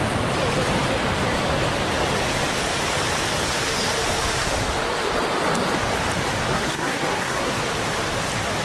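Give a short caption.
Steady rushing roar of waterfalls and fast-flowing water, even and unbroken except for three very brief drops where the recording cuts.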